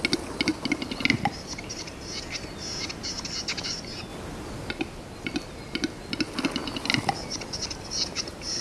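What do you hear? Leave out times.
Male western capercaillie singing at the lek: a string of dry clicks.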